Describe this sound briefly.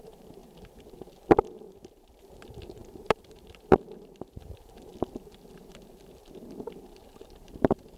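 Muffled underwater ambience heard through a camera in a waterproof housing: a low rumbling murmur broken by irregular sharp clicks.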